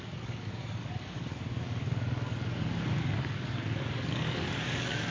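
Street traffic noise: a motor vehicle's engine hum grows louder towards the middle, then a rushing hiss rises near the end.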